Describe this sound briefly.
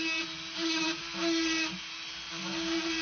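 A handheld rotary tool with a small sanding drum runs at a steady whine while grinding rust off a steel bayonet.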